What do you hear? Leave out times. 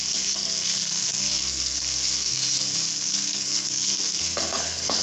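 Sliced okra sizzling in oil in a kadai as a wooden spatula stirs it.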